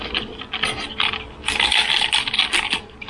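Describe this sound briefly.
Fishing lures and their plastic packaging handled by hand: an irregular run of small clicks and crinkles.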